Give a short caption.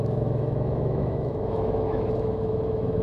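Yamaha XSR700's parallel-twin engine running steadily on the move, with road and wind noise around it.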